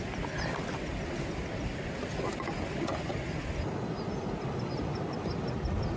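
A few sharp clicks and knocks from the tent and its gear being unpacked, over the steady hiss of a river below. From about four seconds in, a small high-pitched chirp repeats about three times a second.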